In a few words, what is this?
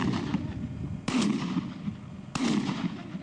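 shotgun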